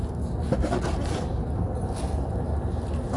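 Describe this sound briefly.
Broad-bladed knife cutting through goat skin onto a plastic cutting board: a few scattered cuts and scrapes.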